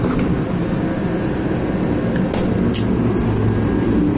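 Steady hum of cooling fans, with a sharp click about halfway through and a brief hiss just after.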